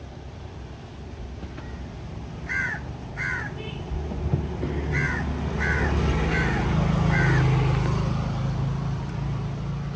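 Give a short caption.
Crows cawing in short runs: two caws.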